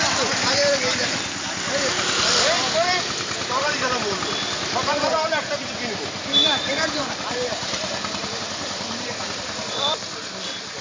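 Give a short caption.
People talking in the street, several voices, over a motor vehicle engine idling steadily underneath.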